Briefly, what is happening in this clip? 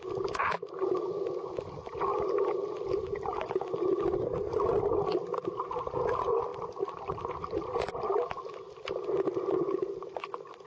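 Muffled underwater noise picked up by a submerged camera.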